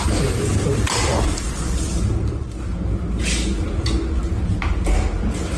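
Close-up mealtime noises: chewing and food handling, with a sharp click about a second in and a few shorter rustles and clicks later.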